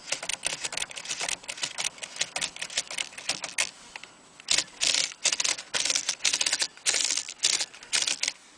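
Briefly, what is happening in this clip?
Corona Standard manual typewriter being typed on: sharp clacks of the typebars striking the platen, in several quick runs of keystrokes with short pauses between them.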